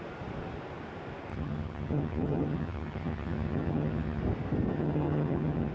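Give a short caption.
Wind buffeting the camera microphone over a steady wash of ocean surf.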